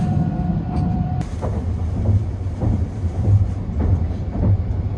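Low steady rumble inside a Sunrise Izumo sleeper-train carriage, with a faint steady whine for about the first second and a half. A few light knocks follow.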